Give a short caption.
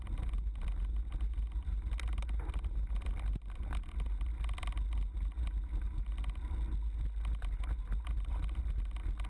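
Mountain bike riding a rough dirt track, heard through a handlebar-mounted camera: a steady deep rumble of wind and vibration on the microphone, with tyre noise and an occasional knock or rattle from the bike.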